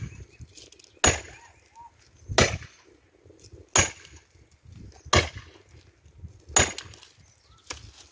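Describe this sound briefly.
Firewood being chopped with an axe.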